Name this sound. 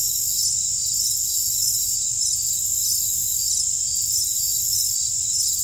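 crickets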